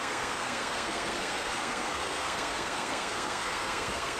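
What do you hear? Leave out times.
A steady rush of falling water, as from a pool's spillway water features pouring into the pool.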